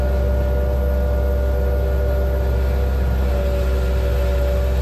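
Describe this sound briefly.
Towbarless aircraft tow tractor running steadily while moving an airliner, heard from inside its cab: a loud, deep engine rumble with a steady whine above it.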